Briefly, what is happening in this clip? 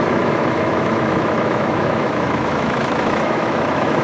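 Ursus C-392 tractor's diesel engine running steadily under load while pulling a disc harrow.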